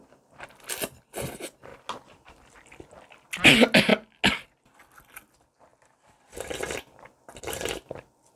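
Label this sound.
coughing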